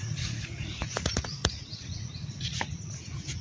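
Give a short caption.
Small birds chirping.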